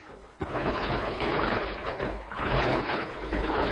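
Rustling and crinkling of a large woven plastic bag being rummaged through and opened, setting in under a second in and rising and falling irregularly.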